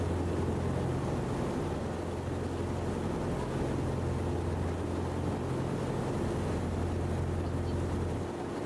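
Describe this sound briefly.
Steady low drone of a boat's engine, several constant hum tones under a rush of water and air noise.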